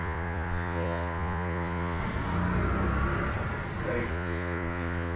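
Outdoor street ambience: a steady low rumble with faint, brief bird chirps in the distance.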